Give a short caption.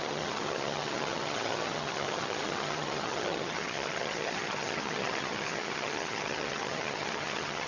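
Mountain valley stream rushing over rocks: a steady, dense water noise that jumps in tone and level several times.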